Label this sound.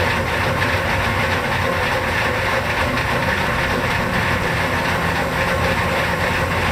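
lathe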